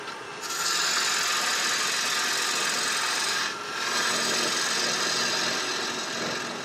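A gouge cutting across the face of a spinning she oak bowl blank on a wood lathe makes a steady shearing hiss as the shavings peel off. The cut breaks off briefly about three and a half seconds in, then resumes and tapers off near the end. The lathe's motor hums faintly underneath.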